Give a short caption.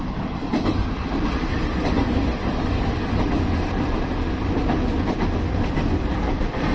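KiHa 32 diesel railcar running along the track: a steady diesel drone.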